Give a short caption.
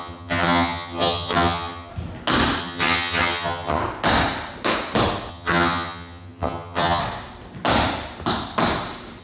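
Tap shoes striking a wooden studio floor in a tap dance routine.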